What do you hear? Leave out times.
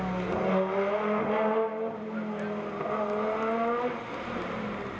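Audi Sport Quattro S1's turbocharged five-cylinder rally engine revving hard through the gears, the note rising in repeated sweeps and dropping back at each shift or lift between bends.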